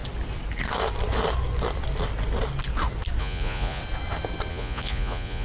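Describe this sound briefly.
Close-up eating sounds: crisp crunching and chewing of Kurkure corn-puff sticks.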